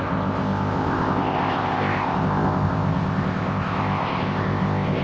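Steady low drone of an engine running, with an even wash of noise over it.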